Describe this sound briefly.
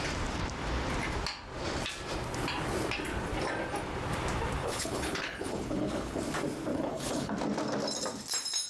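Steel shop crane on casters being pushed across a concrete floor with a heavy air compressor hanging in chains: wheels rolling, with chains and steel clanking and rattling throughout.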